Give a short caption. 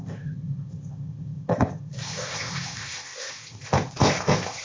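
French fries being tossed in a stainless-steel bowl.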